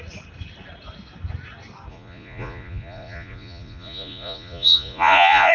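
A dog barking in a short, quick burst near the end, loud against a faint open-air background.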